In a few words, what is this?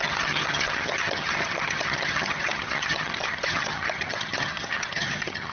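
audience applause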